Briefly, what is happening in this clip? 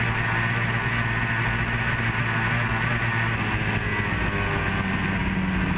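Racing tunnel-hull powerboat's outboard engine running hard at speed, with wind and water rushing over the hull.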